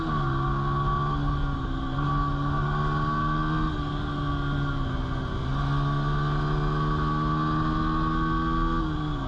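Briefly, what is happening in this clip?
Dirt bike engine running at a steady cruising speed under the rider.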